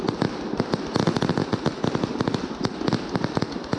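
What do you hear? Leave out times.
Aerial firework shells bursting overhead in quick succession: a dense, unbroken run of bangs, many overlapping.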